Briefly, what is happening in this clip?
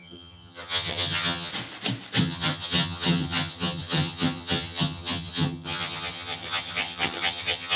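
Carrots grated by hand on a handheld flat metal grater into a plastic bowl.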